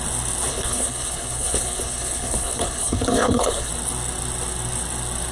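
Deco mesh being handled and tucked into a wreath frame: faint rustling and small clicks, with a louder burst of rustling about three seconds in, over a steady low electrical hum.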